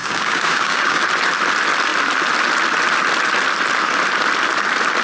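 A crowd applauding after a line of a speech: dense clapping that swells up in the first second, then holds steady.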